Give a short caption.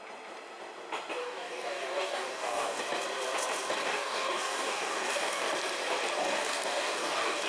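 Kintetsu electric trains running on the tracks.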